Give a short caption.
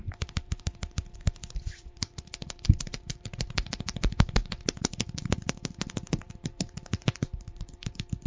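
ASMR hand sounds close to a condenser microphone: a fast, dense run of fingertip taps and scratches.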